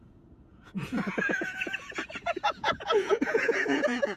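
People bursting into loud, cackling laughter about a second in, in quick repeated shrieks and gasps, cutting off abruptly near the end.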